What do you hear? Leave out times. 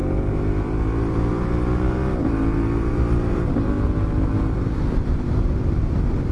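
KTM 1290 Super Adventure's V-twin engine accelerating hard through the gears with a Healtech quickshifter. The pitch climbs in each gear and drops sharply at each clutchless upshift. There are two runs of quick upshifts.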